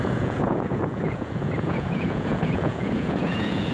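Wind buffeting the microphone of a rider on a moving two-wheeler, a loud, steady rush of noise.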